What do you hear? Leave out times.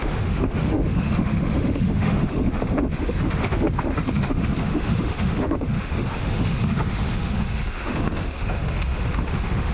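Wind buffeting an action camera's microphone on a mountain bike descending a dirt trail, over the rumble of knobbly tyres on the ground. Frequent short knocks and rattles come from the bike going over bumps.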